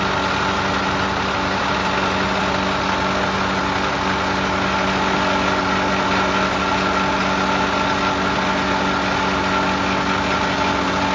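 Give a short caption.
Scania 93M 210 truck's diesel engine running at steady raised revs while its hydraulic tipping frame moves the tipped body.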